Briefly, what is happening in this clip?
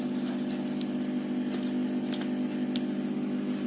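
Steady electric motor hum throughout.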